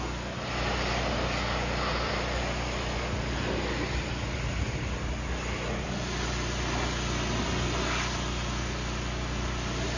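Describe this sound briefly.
Pressure washer running steadily.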